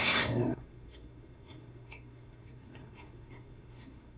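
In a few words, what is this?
knife sharpener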